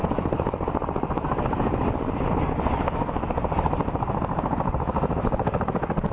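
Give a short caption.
Two U.S. Marine Corps CH-46E Sea Knight tandem-rotor helicopters flying low and close, their twin turboshaft engines and rotors making a loud, steady, rapid chop; one comes down to hover low nearby.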